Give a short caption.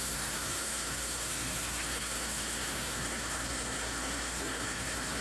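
A hot air rework station blows with a steady hiss over the board, heating the flux around a freshly placed chip.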